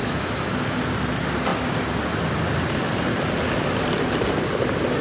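Steady street traffic noise, with the low hum of vehicle engines running.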